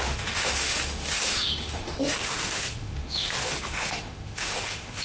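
Clear heat-shrink plastic film crinkling and rustling in irregular bursts as it is handled and pulled around a wooden board. A short high chirp sounds about every two seconds.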